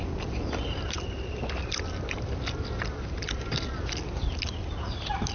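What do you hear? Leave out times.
A person chewing mouthfuls of Thai sausage, with many short wet mouth clicks and smacks throughout.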